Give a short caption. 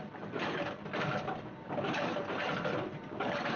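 Excavator-mounted hydraulic breaker (rock hammer) pounding on boulders.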